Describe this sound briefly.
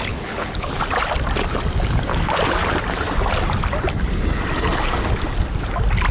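Sea water sloshing and splashing around the legs of someone wading through shallows, in uneven surges, with wind rumbling on the microphone.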